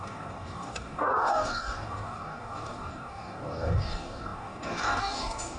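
Mostly quiet, with a short animal call about half a second in and faint bird chirps in the background later on.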